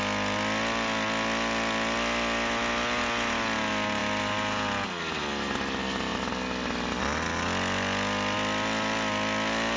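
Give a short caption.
Petrol earth auger's engine running at speed, its pitch dipping and climbing back several times. The auger's bit is driven through a centrifugal clutch, so it turns only when the engine is revved up.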